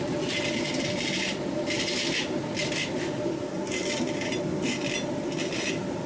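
Vintage Nashville Barber Supply Kaeser's No 402 straight razor, well honed, scraping through lathered stubble on the neck in a string of short, irregular strokes, each a brief rasp.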